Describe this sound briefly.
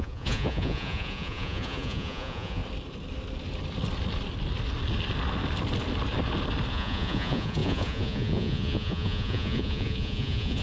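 Mountain bike ridden over rocky dirt singletrack, heard through an action camera's microphone: steady wind noise on the mic, mixed with tyre crunch on gravel and a few sharp clicks and rattles from the bike.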